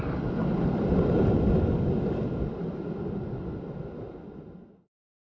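Ocean surf washing over rocks, a loud rush with heavy wind on the microphone. It fades over the last second and cuts off about four and a half seconds in.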